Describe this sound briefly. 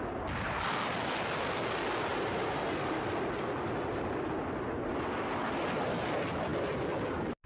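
A steady rushing noise.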